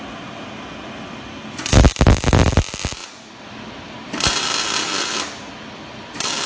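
Welding arc crackling in three short bursts, each about a second long, as tack welds go onto the U-joint bearing caps of a Dana 44 front axle shaft; the first burst is the loudest. A steady hiss runs between the bursts.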